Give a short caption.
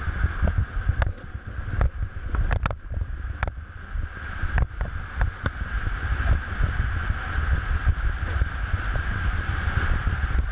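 Doubles luge sled running down an ice track, heard from onboard.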